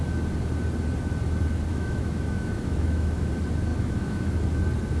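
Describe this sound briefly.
Camera drone in flight: a steady high whine from its motors and propellers, held at one pitch, over a low rumbling noise that swells and fades.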